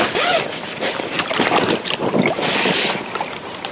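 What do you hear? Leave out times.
Water splashing and sloshing.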